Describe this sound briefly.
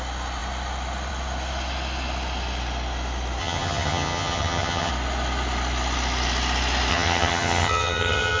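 Massey Ferguson 375 tractor's diesel engine running hard under load, pulling a disc harrow through ploughed soil.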